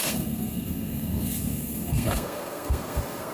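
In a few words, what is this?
salt pouring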